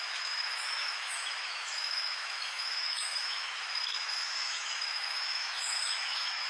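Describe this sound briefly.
Night chorus of crickets and other insects: a steady high-pitched trill over a dense hiss of calling, with many short irregular chirps above it.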